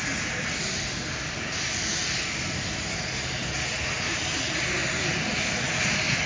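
Small steam tank locomotive hissing steadily as it lets off steam, the hiss swelling a little now and then.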